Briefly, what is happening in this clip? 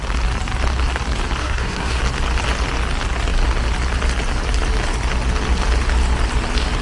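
Steady rain falling, an even hiss of drops over a low rumble.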